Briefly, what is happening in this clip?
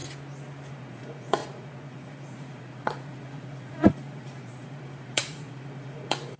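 Plastic spoon stirring shredded cabbage and flour in a ceramic bowl, knocking against the bowl about a dozen times at uneven intervals. A steady low hum runs underneath.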